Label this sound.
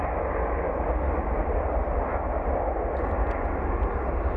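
jet airliner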